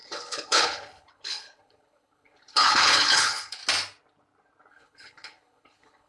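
Stainless-steel plate lid and a perforated steel skimmer clattering and clinking against a steel cooking pot as the lid is handled and lifted off. A string of short clatters, one louder clatter about a second long just before halfway, then a few lighter clinks near the end.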